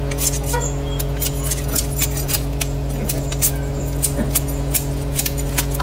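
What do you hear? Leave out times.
Irregular sharp clicks and snips of bamboo being cut and worked by hand, some louder than others, over a faint steady low hum.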